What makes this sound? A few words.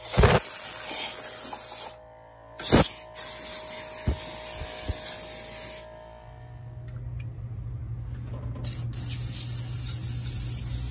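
aerosol spray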